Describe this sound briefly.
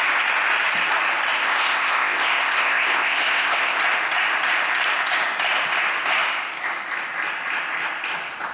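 Applause from deputies in the chamber.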